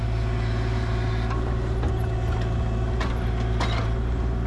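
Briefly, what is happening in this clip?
Engine of a compact excavating machine running steadily while backfilling soil into the tank hole, with scattered knocks and rattles.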